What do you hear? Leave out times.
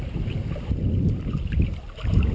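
Wind buffeting an outdoor camera microphone: a low, uneven rumble that gusts louder a few times, with a few small knocks.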